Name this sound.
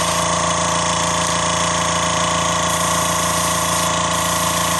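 air compressor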